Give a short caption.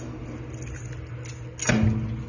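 Kitchen utensils handled on a counter: light clicks and taps.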